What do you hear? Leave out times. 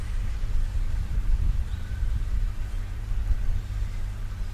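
Steady low electrical hum with a stack of evenly spaced overtones.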